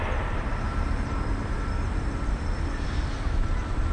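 Distant jet aircraft noise: a low steady rumble with a faint high steady whine above it.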